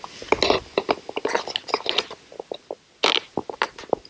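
Small wood campfire crackling with many faint, irregular pops. A few brief soft crunching scuffs come near the start and again about three seconds in.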